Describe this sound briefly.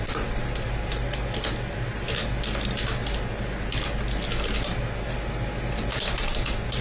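Computer keyboard typing: irregular runs of keystrokes with short pauses, over a steady low hum.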